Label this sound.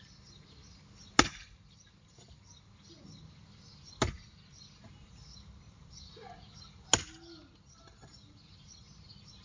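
digging tool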